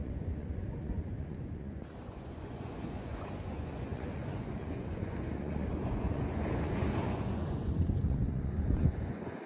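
Ocean surf breaking on a reef, with wind buffeting the microphone in a low rumble. It grows louder toward the end, then the low rumble cuts out suddenly.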